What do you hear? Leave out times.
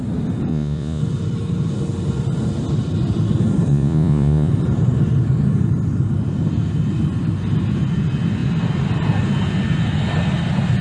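Lockheed Blackbird's Pratt & Whitney J58 jet engines at takeoff power as the aircraft rolls and lifts off.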